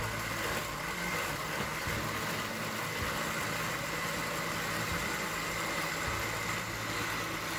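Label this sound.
blender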